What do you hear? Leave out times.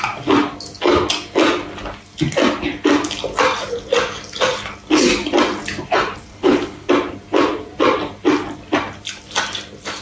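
Close-up mouth sounds of a person eating spicy shredded cucumber salad by hand.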